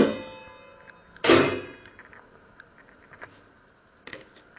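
Metal tongs clanging against a metal baking tray: two sharp, ringing clangs about a second apart, then a few light clicks.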